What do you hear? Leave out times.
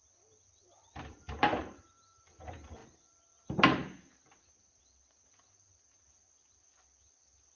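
A few scattered knocks and thuds.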